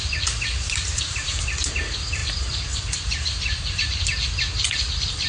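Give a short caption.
Tropical forest ambience.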